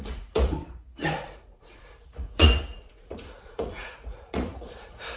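Irregular thuds on the floor, about one a second, from a person doing push-ups and lunges, with heavy breathing between them. The strongest thud comes nearly two and a half seconds in.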